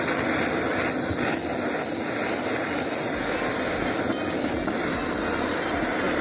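Handheld butane flame-gun torch on a cassette gas canister burning with a steady, even rushing hiss. A single light click about five seconds in.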